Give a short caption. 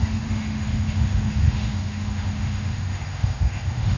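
Forest ambience: a steady high insect whine, faint scattered bird chirps, and a fluttering low rumble of wind on the microphone.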